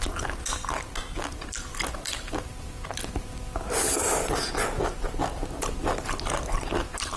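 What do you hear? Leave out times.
Close-up mouth sounds of someone biting and chewing a crunchy salted lamp-shell (cà xỉu) salad: many small crisp crunches and clicks.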